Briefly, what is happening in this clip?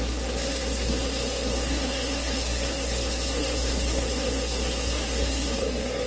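Aquarium pump running, a steady hum with a low drone and a faint water hiss.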